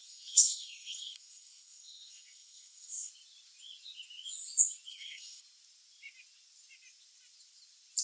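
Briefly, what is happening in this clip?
Birds chirping: a handful of sharp, high calls spread through.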